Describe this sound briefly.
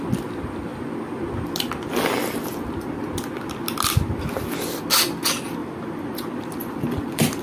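Close-mic eating sounds of a person chewing rice and biting and sucking on pieces of crab curry by hand.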